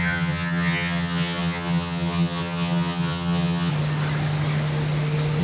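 Insects chirping in a steady, high-pitched chorus, with a steady low hum beneath and a few faint chirps near the start.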